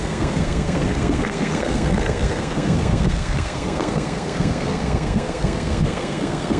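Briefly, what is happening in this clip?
Fat bike riding over a dry, leaf-covered dirt trail: a continuous rough rush of the wide tyres crunching through leaves and dirt, with bike rattle and some wind on the microphone.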